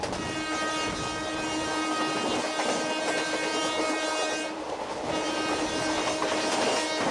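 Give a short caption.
Train horn sounding two long blasts back to back.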